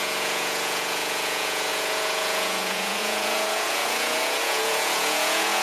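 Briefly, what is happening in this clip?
Stroked 461-cubic-inch Pontiac 400 V8 with a hydraulic roller cam and stock Quadrajet carburettor running on an engine dyno.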